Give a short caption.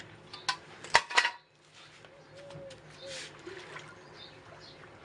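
Metal hand tools clanking as they are set down on paving.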